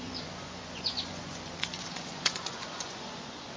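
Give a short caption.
Freshly caught trout flapping and splashing at the water's edge while being unhooked.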